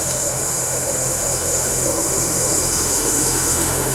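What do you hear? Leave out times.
New Holland tractor's diesel engine running steadily while it drives along the row pulling a Weed Badger rotary tiller through the soil.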